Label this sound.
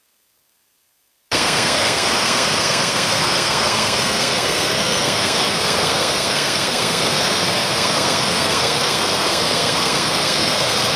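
floodwater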